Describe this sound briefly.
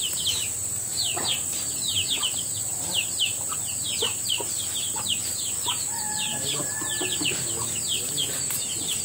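Farmyard background.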